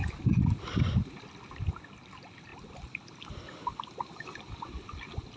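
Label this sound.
water splashing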